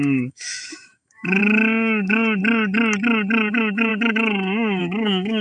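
A person's voice imitating a truck engine. A steady drone glides down in pitch and stops, and after a quick breath a new drone starts that wavers about three times a second, like an engine labouring.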